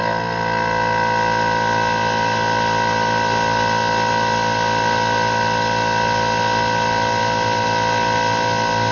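Hermetic refrigerator compressor starting abruptly and running with a steady hum, building pressure into a gauge on its outlet up to about 100 PSI, then stopping shortly before the end.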